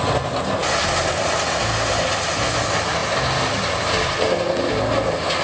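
Vermeer TG 7000 tub grinder running under load, grinding brush into mulch: a steady, dense mechanical noise that turns harsher and hissier about half a second in.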